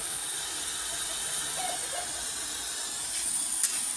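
Steady hiss of a wok of capcay soup cooking over its burner, while a metal spatula stirs mustard greens in the aluminium wok, with small scrapes about two seconds in and one sharp clink against the wok near the end.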